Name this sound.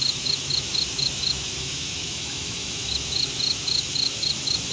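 insect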